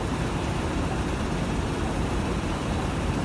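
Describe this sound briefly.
Malkit 997 combine harvester's engine and machinery running steadily while it unloads paddy grain through its spout.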